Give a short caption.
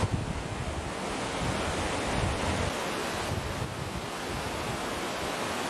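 Steady rush of a tall waterfall heard close to its base, with water pouring onto rock.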